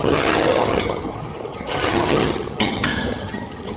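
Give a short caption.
Instant noodles being eaten fast.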